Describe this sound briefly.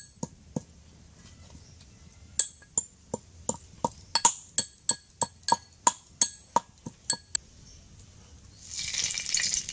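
Metal utensils clinking on an aluminium kadai: scattered clinks.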